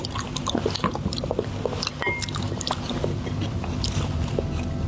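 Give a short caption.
Close-miked eating sounds: biting and chewing on beef bone marrow pieces in chili oil, with many scattered short, sharp clicks and smacks.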